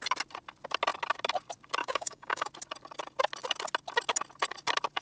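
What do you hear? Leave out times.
Chef's knife chopping green beans on a wooden cutting board, sped up: quick, irregular knocks of the blade striking the board.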